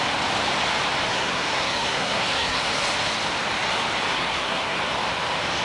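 Boeing 787-8 airliner on final approach, its jet engines heard as a steady rushing noise that neither rises nor falls.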